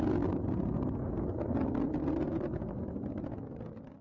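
Atlas V rocket with its RD-180 main engine and two solid rocket boosters firing during ascent: a steady low rumble that fades out near the end.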